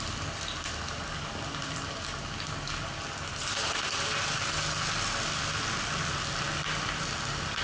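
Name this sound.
frying oil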